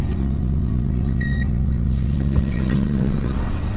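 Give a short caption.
Mercedes-Benz W210's engine running steadily after a cold start at about −35 °C, an even low hum.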